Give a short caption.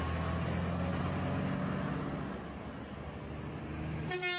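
Diesel engine of a Volvo heavy-haulage tractor unit pulling a loaded multi-axle lowboy trailer past at low speed: a steady low hum with tyre and road noise that swells as it passes.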